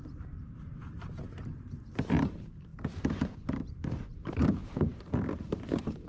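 Irregular hollow knocks and thumps on a plastic sit-on-top kayak as the angler shifts and twists in his seat, starting about two seconds in over a low steady hiss.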